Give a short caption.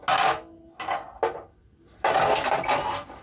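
Empty pressed-steel cantilever toolbox being handled: its sheet-metal trays and lid clank and rattle in repeated bursts, with a short metallic ring.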